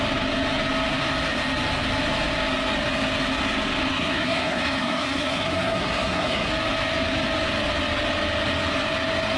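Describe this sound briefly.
R590 electric concrete floor grinder running steadily, its magnetic grinding heads working the concrete floor. It makes a constant dense hiss with a steady tone over it that stays even throughout.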